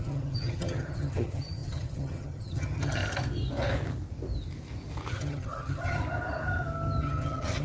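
A rooster crows faintly, one long drawn-out call starting about six seconds in and sinking slightly at the end. Small birds chirp briefly now and then, and a few sharp rustling clicks come a few seconds in.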